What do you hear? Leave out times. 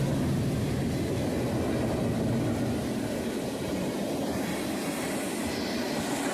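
Freight train of covered hopper cars rolling past at close range: a loud, steady rumble of steel wheels on the rails.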